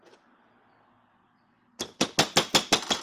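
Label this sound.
slime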